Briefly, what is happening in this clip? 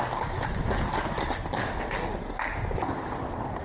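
Aggressive inline skates rolling over paving stones and concrete.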